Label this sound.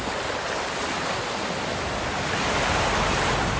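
ocean waves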